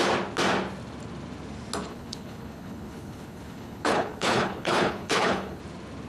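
Wooden mallet striking a metal seal driver, driving a new upper seal into a Ford 3000 tractor's power steering column housing: three quick blows, a lighter tap, then a run of four more blows.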